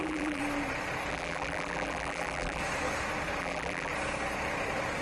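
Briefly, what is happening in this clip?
Engines of a semi-truck and a Subaru wagon running steadily, heard from a distance, as the car strains to tow the stuck truck on an icy street without enough traction.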